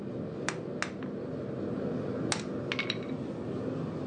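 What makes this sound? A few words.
blacksmith hammer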